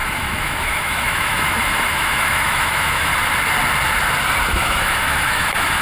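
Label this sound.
flowing water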